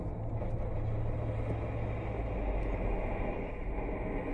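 Steady road and engine noise inside a moving car: a low hum and tyre rumble that drops lower about halfway through as the car slows. A few faint ticks sound in the cabin.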